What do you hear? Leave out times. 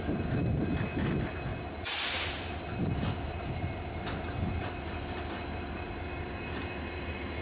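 An engine runs steadily in the background.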